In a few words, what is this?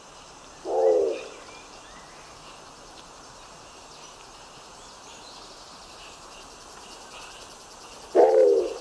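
pigeon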